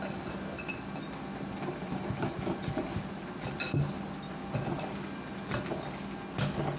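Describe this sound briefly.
Metal whisk stirring thick waffle batter in a glass mixing bowl: wet stirring with clinks of metal against the glass.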